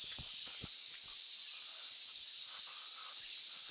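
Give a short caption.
A chorus of several kinds of cicadas calling, the males' loud mating call, as one steady high-pitched drone.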